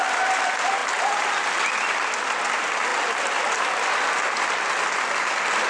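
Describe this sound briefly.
Audience applauding steadily.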